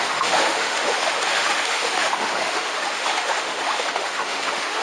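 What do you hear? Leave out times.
Water splashing and lapping around a kayak as it is paddled through choppy lake water, with the splash of paddle strokes.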